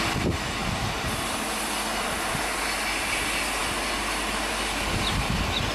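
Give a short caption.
A double-deck electric passenger train passes close at speed, with the rush and clickety-clack of wheels on rail.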